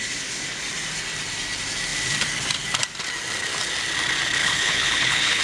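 Small battery-powered toy train motor running with a steady high whine, a little louder in the second half. A few sharp plastic clicks come about two to two and a half seconds in.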